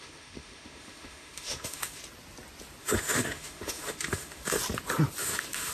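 Footsteps on a hiking trail: a few irregular scuffs and knocks, the loudest about two and a half and four and a half seconds in.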